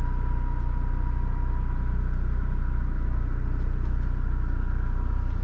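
Steady low hum of an RV's ducted air conditioner running, with a faint steady whine over it.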